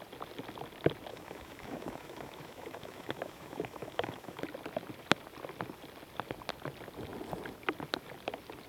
Urbanização Vila de Alva, Cantanhede, Portugal - Rain falling on a dead tree trunk
Sound of rain falling on a dead tree trunk captured with a contact microphone.
Cantanhede, Coimbra, Portugal, 22 April 2022